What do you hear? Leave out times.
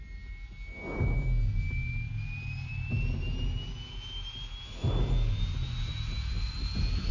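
Military helicopters in flight, rotors and engines making a dense low rumble.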